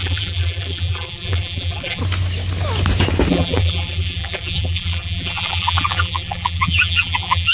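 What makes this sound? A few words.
animal calls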